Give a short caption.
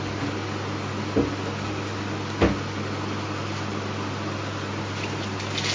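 Steady low hum of a running kitchen appliance or fan.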